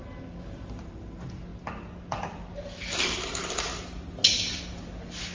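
Petrol being poured from a plastic jerrycan into the fuel tank of a Senci 6 kVA inverter generator: a rushing, splashing pour for about two seconds in the middle, with a couple of light knocks of the can around it.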